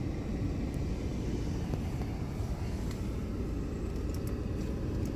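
A small van's diesel engine idling steadily, heard from inside the cab. The sound drops out for an instant just at the start.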